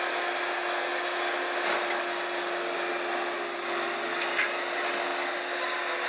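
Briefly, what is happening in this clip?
Bobcat S130 skid-steer loader's diesel engine running steadily at high revs as the machine manoeuvres.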